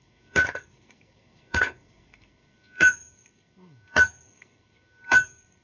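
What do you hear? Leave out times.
Hand hammer striking steel on an anvil while forging a khukri blade: evenly spaced blows, each with a short ring.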